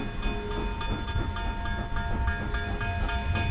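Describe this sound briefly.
Former Canadian National steam locomotive 2141, built in 1912 by the Canadian Locomotive Company, rolling slowly up to the platform.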